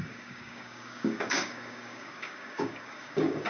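A handful of short, separate knocks and clunks from a door being pushed open and things being handled in a small bathroom.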